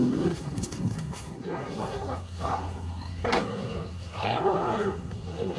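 Goats bleating, about five short calls a second or so apart, with a few light metal clinks from a ladle on steel pots and plates.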